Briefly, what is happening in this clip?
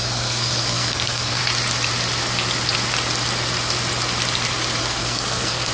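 Rolled chicken tacos frying in hot oil in a pan: a steady sizzle with scattered crackles and pops, over a steady low hum.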